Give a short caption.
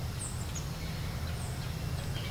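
Woodland ambience: faint, short high bird chirps over a low, steady rumble.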